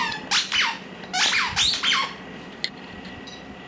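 A squeaky dog toy squeezed in a Pembroke Welsh Corgi's jaws, giving a quick run of about six squeaks that slide up and down in pitch over the first two seconds or so. A single click follows near the three-second mark.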